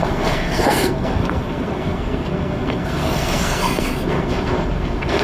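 A person eating a mukbang meal of rice with doenjang jjigae: chewing and breathing noises. There is a sharp utensil clink about a second in, a few lighter clicks later, and a breathy sniff-like hiss around the middle.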